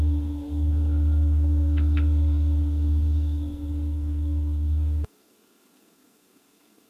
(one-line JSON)
{"title": "Kanaleneiland, Utrecht, The Netherlands - hydro + pot resonance", "date": "2014-03-12 14:57:00", "description": "Hydrophones in canal + stereo microphone", "latitude": "52.07", "longitude": "5.11", "altitude": "3", "timezone": "Europe/Amsterdam"}